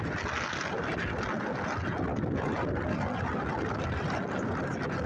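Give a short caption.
Strong wind buffeting the microphone, a steady loud rumble and rush.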